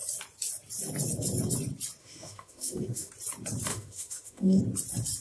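A whisk beating thick gram-flour (besan) batter in a steel bowl: wet, squelching strokes about once a second, with light clicks of the wires against the bowl.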